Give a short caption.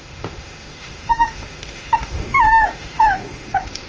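Shih Tzu whimpering.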